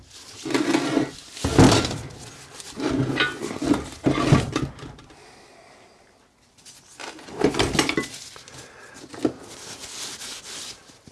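Heavy cast-iron steam-engine parts clunking and scraping against a metal workbench as they are handled and turned over, in several bursts of knocks with short pauses between.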